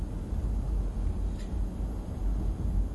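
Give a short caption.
Steady low rumble of a car driving along a rough asphalt road, the engine and tyre noise heard from inside the cabin.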